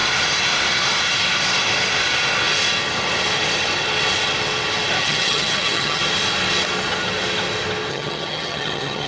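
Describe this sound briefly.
CFM LEAP-1A turbofans of a taxiing Airbus A320neo-family jet running at taxi power.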